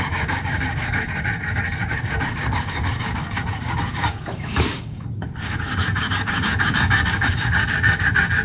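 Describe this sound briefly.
Wicked Edge diamond stones scraping along a steel knife edge in quick alternating strokes, making a steady rasp.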